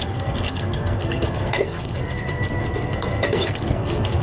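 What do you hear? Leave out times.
Metal spoon stirring a sticky minced-shrimp paste with diced carrot and spring onion in a ceramic bowl.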